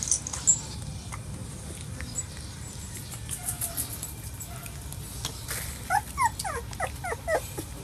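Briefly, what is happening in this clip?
Border collie puppies whimpering and yipping at play.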